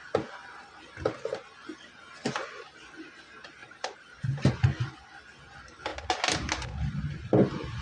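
Handling noise from a microphone cable and plastic casing: scattered clicks and knocks, the loudest a sharp click about seven and a half seconds in as the mic's jack plug is pushed into the socket of a Smart Hafiz children's learning device. A low rumble comes and goes in the second half.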